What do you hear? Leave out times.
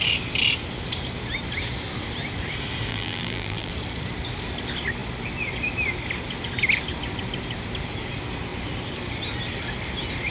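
Wild birds calling.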